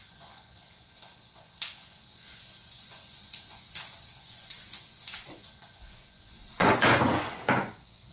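Kitchen utensils handled while topping a dosa with chopped vegetables: scattered light clicks and ticks, then a short burst of clattering and scraping about six and a half seconds in, and one more knock about a second later.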